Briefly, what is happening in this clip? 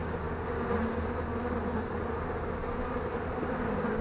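Honeybees buzzing steadily over an open hive.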